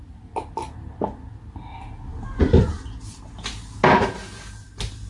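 Swallowing and mouth noises as a woman drinks water from a plastic cup: a few soft clicks, then short, sharper sounds, the loudest about three and a half seconds in.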